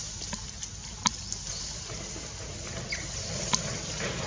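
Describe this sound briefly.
Bamboo leaves rustling and stems clicking and snapping as a baby monkey climbs through them.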